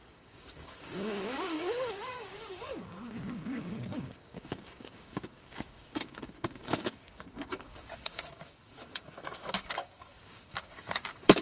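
A wavering pitched call lasting about three seconds. It is followed by scattered light clicks and knocks of gear being handled inside a tent, the sharpest one near the end.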